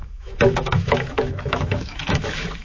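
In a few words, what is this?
knocking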